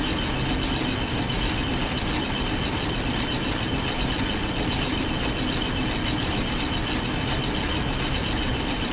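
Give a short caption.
A K'nex plastic model four-cylinder engine running steadily, its plastic rods and connectors clicking in a fast, even rhythm over a steady faint whine.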